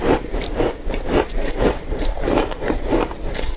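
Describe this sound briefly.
Matcha shaved ice being bitten and chewed by mouthful: a rapid, continuous crunching crackle of ice breaking between the teeth.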